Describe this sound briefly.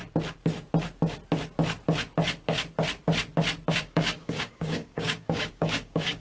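A plane blade being stropped on a leather strop charged with cutting compound.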